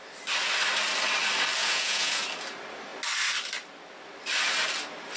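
A heap of small loose metal screws being raked and sifted by hand on a countertop, a clinking metallic rattle in three bursts with short pauses between, the loudest a brief one a little past the middle.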